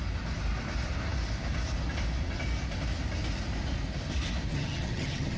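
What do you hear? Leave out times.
Freight cars of a manifest train rolling past: a steady low rumble of steel wheels on rail, with a few light clicks along the way.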